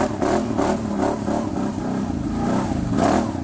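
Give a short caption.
Can-Am Outlander 800R Max's Rotax V-twin engine through an HMF slip-on exhaust, revving up and easing off as the ATV is ridden.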